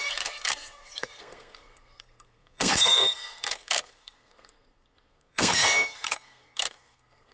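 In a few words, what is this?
rifle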